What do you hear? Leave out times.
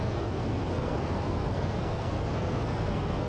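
Biplane's piston engine and propeller droning steadily in flight, with a steady low hum under heavy wind rush on the microphone.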